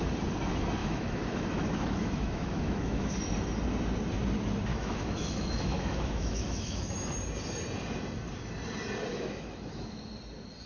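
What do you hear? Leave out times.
Freight train of double-stack container cars rolling past: a steady rumble and clatter of wheels on rail, with brief high-pitched wheel squeals now and then, heard from inside a car.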